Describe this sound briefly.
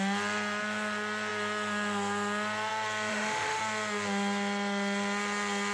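Gas chainsaw running at full throttle while cutting into a tree trunk. The engine's pitch dips briefly a few times as the chain bites under load.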